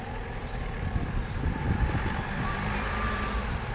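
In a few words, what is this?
vehicle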